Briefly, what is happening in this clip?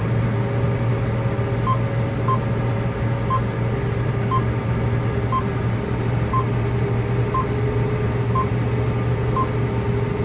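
Steady engine and machinery drone of a John Deere CP690 cotton picker working close ahead, heard from inside a following vehicle's cab.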